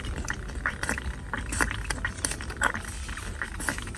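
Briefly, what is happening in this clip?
Baby monkey sucking milk from a feeding bottle.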